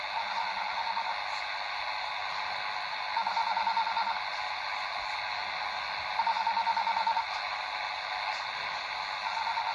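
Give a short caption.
A shortwave radio in AM mode, tuned to 6819 kHz, receives an unidentified station's repeating ringtone-like signal over steady static hiss.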